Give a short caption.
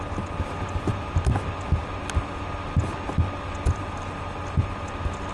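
Irregular clicks and taps of a computer keyboard and mouse, a dozen or so scattered strokes with a few sharper ones, over a steady background hum.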